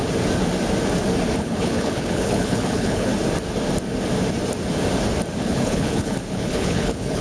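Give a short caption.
Narrow-gauge steam train running at speed, a steady rushing noise of wheels on rail and air, with a few faint knocks along the way.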